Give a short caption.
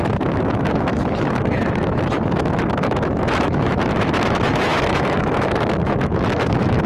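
Wind blowing hard across a phone's microphone on an exposed hilltop: a loud, steady rushing noise without let-up.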